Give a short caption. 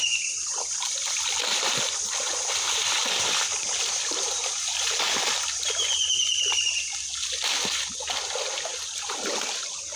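Water sloshing, splashing and dripping as a wet cast net full of fish is hauled out of a pond, in short irregular splashes.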